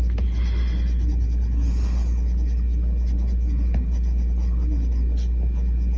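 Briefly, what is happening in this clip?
Coloured pencil scratching over paper in short, repeated shading strokes, under a steady low hum.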